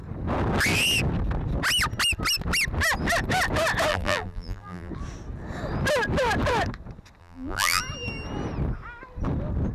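Children shrieking and laughing on playground swings: high squeals that swoop up and down, a quick run of laughing calls in the middle, and a long rising shriek near the end, over a low rumble of wind on the microphone as the camera swings.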